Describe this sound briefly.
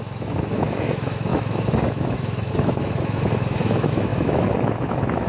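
Steady engine and road noise of an open-sided passenger cart driving along a road, with wind rumbling on the microphone.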